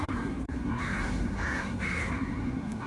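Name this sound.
crow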